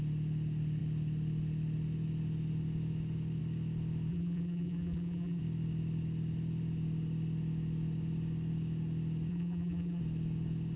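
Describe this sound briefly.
Motorboat engine running steadily at speed.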